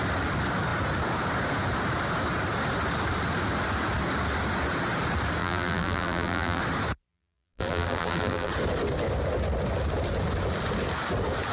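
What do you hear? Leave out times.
Hurricane Irma's winds and heavy rain: a loud, steady rushing noise.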